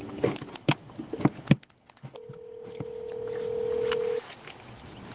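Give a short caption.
A phone call ringing out on a smartphone's speaker.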